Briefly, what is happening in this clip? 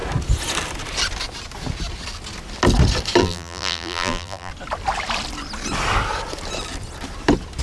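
Knocks and bumps against a fishing boat's deck and side as a netted muskie is handled.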